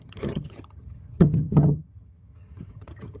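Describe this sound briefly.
Irregular knocks, thumps and scrapes of hand tools and a tool bag being handled and set down on the attic decking.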